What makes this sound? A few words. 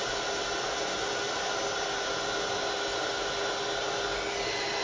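heat gun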